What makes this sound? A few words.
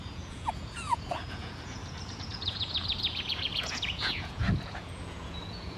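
dog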